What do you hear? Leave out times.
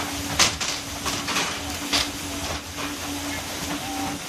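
Steady hiss of water spray along the hull of a pole-and-line tuna boat over a steady engine hum, with sharp slaps and knocks at irregular intervals as tuna are swung aboard and hit the deck, most of them in the first two-thirds.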